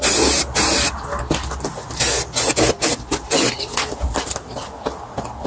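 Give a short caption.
Aerosol spray-paint can hissing in short spurts as paint is sprayed onto a plastic bucket lid.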